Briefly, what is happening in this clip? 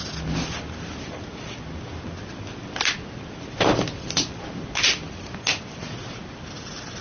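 Marker tip rubbing and scratching across paper in quick colouring strokes.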